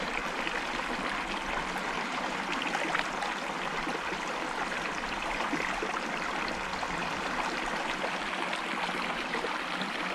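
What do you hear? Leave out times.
Shallow creek water running over a rocky bed: a steady, even rushing that holds unchanged.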